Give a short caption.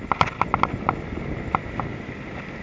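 Mountain bike riding over dirt and sand tracks: irregular bursts of rattling clicks as the bike jolts over bumps, over a steady rumble of tyres and wind.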